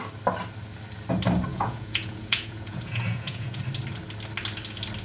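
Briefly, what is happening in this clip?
Sausages and freshly added chopped tomatoes sizzling in a frying pan, with a metal spoon clicking and scraping against the pan as it stirs.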